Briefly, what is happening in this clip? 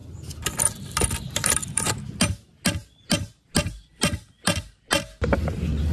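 Sharp knocks and clicks from wood and tools being handled.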